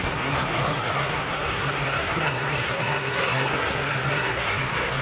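Gas furnace running with its burners lit: a steady low hum under an even rushing noise.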